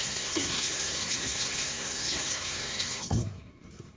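Tap water running into a bathroom sink, splashing as a safety razor is rinsed under it. The flow stops a little over three seconds in, with one sharp knock.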